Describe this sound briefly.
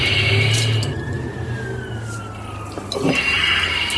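A siren wailing slowly.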